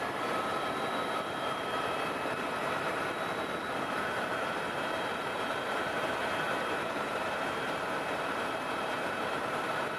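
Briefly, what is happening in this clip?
Steady cabin noise of a tour helicopter in flight: a constant rush of engine and rotor noise with a few thin, steady high-pitched whining tones over it.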